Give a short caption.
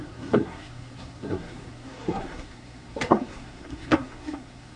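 Footsteps on a wooden deck.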